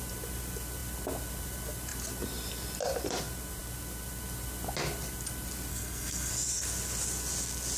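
A few sharp knocks and clicks, the loudest a pair about two and a half seconds in, as a plastic drinking cup is handled and set down on a table after a drink. Near the end a paper tissue rustles as it is pressed to the mouth.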